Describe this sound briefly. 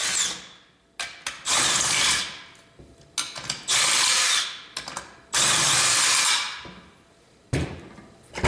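Cordless brushless drill driving a half-inch socket, run in about five short bursts as it backs out the spring-loaded housing bolts of a cable TV line extender amplifier.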